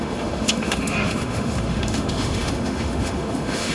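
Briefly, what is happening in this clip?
A man biting into and chewing a chicken avocado burrito, with a few short wet mouth clicks over a faint steady low background rumble.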